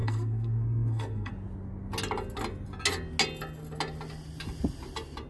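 Hand ratchet wrench clicking in short, irregular runs while working an oxygen sensor loose on the exhaust pipe, over a steady low hum.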